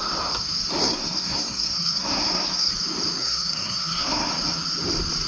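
Steady, high-pitched drone of insects, an unbroken chorus.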